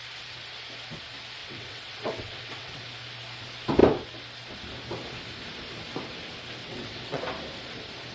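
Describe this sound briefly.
Hamburger patties sizzling in a frying pan, a steady frying hiss, with a low hum under it and a few scattered knocks and clicks.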